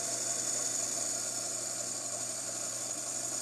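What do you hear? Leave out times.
Gryphon C-40 wet diamond bandsaw running with a steady motor hum.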